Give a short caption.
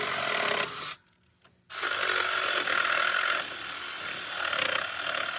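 HyperTough 20 V cordless reciprocating saw with a Diablo carbide demolition blade cutting through the nails that hold a fence post to its 2x4 nailers.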